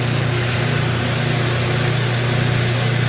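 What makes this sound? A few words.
electric motor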